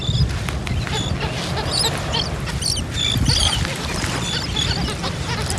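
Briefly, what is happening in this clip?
A large flock of gulls and terns calling, many short, harsh calls overlapping throughout, over a low rumble.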